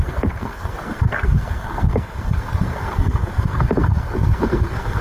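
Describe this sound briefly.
Wind buffeting the microphone and small waves slapping against a bass boat's hull, an uneven low rumble broken by scattered sharp knocks.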